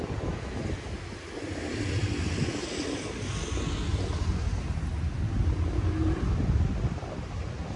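Outdoor city ambience: a low, uneven rumble with a faint hiss above it, and a brief louder bump right at the start.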